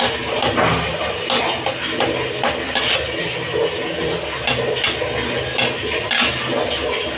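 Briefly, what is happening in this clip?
A flat steel spatula scrapes and clinks against a metal kadhai while stirring a dried red chilli and a bay leaf in hot oil.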